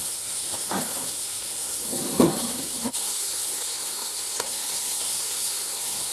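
Pork and flour-dusted rabbit pieces sizzling in a hot frying pan with a steady hiss. Two short knocks come about one and two and a half seconds in, the second the loudest. The sizzle gets a little louder after about three seconds.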